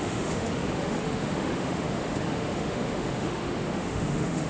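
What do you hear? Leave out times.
Wood fire burning in a concrete-block rocket stove: a steady rushing noise of the fire drawing air, with a few faint crackles.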